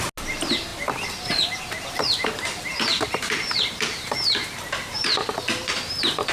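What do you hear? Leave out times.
Chicks peeping repeatedly.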